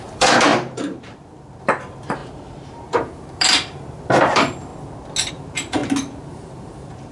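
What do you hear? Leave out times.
Metal hand tools clinking and knocking against the engine as spark plugs are taken out of a Harley-Davidson Panhead: scattered, irregular clanks, a few ringing briefly.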